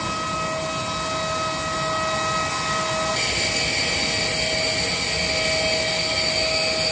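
Jet airliner turbines running on the apron: a steady high whine over a low rumble.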